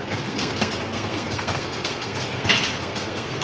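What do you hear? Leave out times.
Many computer keyboards being typed on at once: a dense, continuous clatter of key clicks from a roomful of typists, with a few sharper keystrokes standing out.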